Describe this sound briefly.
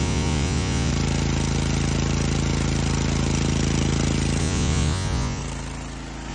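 Engine of an engine-driven high-pressure washer running steadily and driving its brass plunger pump.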